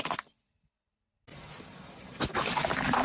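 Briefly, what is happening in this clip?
Objects cracking and crunching under a car tyre as it rolls over them: four separate bursts of crushing, each with sharp snaps and clinks, with short quiet gaps between.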